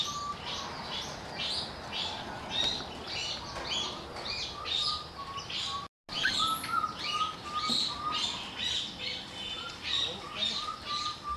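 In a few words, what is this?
bird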